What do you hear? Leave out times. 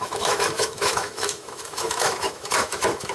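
Irregular light clicks, taps and scrapes as a small circuit board, the front USB port board, is worked against the sheet-metal bracket inside a Dell desktop computer. The board will not seat and is being pulled back out.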